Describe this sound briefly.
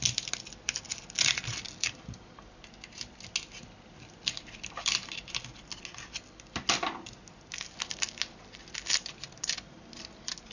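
Cracked display of a Samsung Galaxy A10 being pried off its frame with a metal pick: irregular crackling, scraping and sharp clicks as the glued display tears away.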